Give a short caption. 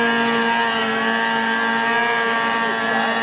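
Snowmobile engine running at a steady pitch as the sled skips across open water.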